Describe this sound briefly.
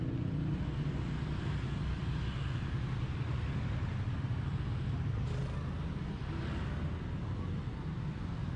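Small motorcycle engine running steadily while riding along a street, with wind rushing over the microphone.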